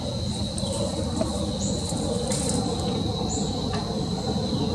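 Insects trilling as one steady, high, unbroken tone, with short higher chirps recurring every second or two over a low background rumble.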